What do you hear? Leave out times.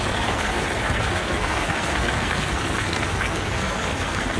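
Shallow stream flowing over a stony bed: a steady rush of running water.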